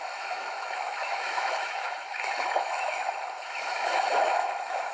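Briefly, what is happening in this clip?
Steady rushing, gurgling water, like a sea or stream ambience laid under the scene, with no low rumble beneath it.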